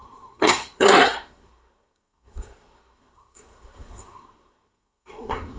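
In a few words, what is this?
welder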